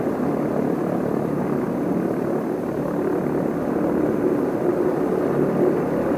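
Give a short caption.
Small training airplane's engine and propeller running steadily, heard inside the cockpit as a low, even drone.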